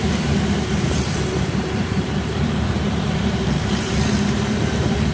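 Auto-rickshaw's engine and road noise, heard from the passenger seat while riding along a road, steady throughout.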